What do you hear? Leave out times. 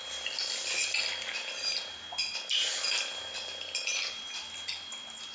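A metal fork clinking and scraping on a plate as food is picked up, with soft close-miked chewing.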